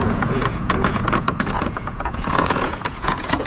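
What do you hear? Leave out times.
A weathered wooden fence gate rattling and knocking as it is worked open by hand, with repeated sharp clicks and clinks of its metal latch.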